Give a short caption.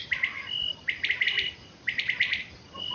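Common quail calling over and over in short, sharp, clipped phrases: a batair call of the kind played to draw quail.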